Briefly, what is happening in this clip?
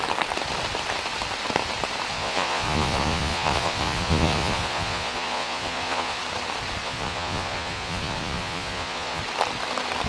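Steady rain falling and pattering on surfaces.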